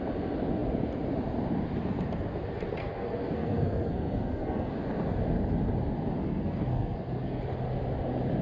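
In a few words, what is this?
background rumble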